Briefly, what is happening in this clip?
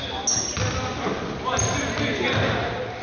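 Basketball bouncing on a hardwood gym floor amid indistinct chatter of players and onlookers, all ringing in the large gymnasium, with a few short high squeaks.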